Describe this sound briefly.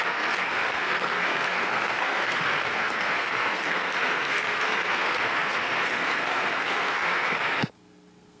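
A large audience applauding, dense and steady.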